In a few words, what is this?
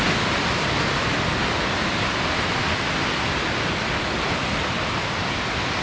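rushing noise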